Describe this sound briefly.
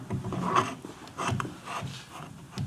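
Irregular clicks, light knocks and short scraping rubs of metal motorcycle fork parts being handled, as a fork tube is worked up into its triple clamp.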